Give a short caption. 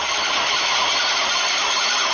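Railway turntable's motorised drive carriage running as the turntable slowly turns with a steam locomotive on it.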